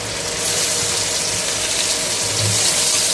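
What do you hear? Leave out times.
Sliced onions sizzling in hot oil with whole spice seeds in a kadai: a steady frying hiss.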